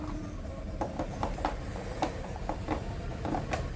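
Light, scattered clicks and taps of hands handling small drill accessory bits in the moulded slots of a hard black plastic carrying case, over a low steady hum.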